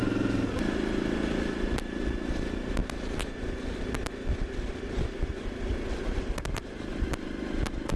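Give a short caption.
Suzuki V-Strom motorcycle engine running under way on a wet road, with wind and road noise.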